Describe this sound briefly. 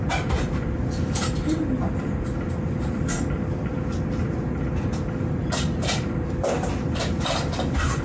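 Room tone: a steady low hum with a faint steady whine, broken by a dozen or so light clicks and taps at irregular intervals.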